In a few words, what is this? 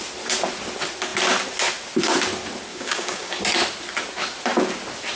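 footsteps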